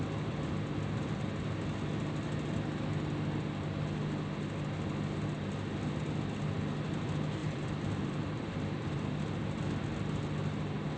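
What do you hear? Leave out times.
Steady engine drone and tyre and road noise inside a van's cab cruising at highway speed.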